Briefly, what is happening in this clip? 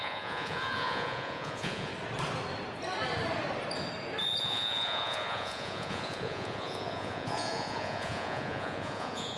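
Volleyball match sounds in a large gym: the ball being bounced and hit, with players and spectators calling out. Everything echoes in the hall, and there are a few brief high-pitched squeaks.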